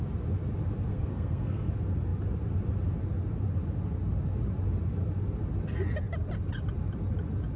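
Loud, steady rumble of a jet airliner's engines and rushing air, heard inside the passenger cabin. It cuts off suddenly at the very end.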